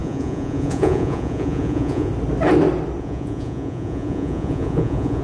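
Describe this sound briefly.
Helium-filled latex balloon being handled and tied off by hand: rubbing of the latex neck with a few short knocks and squeaks.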